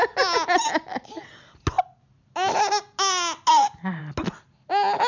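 Young infant laughing: three bouts of high, wavering laughter with short pauses between. These are among her first laughs.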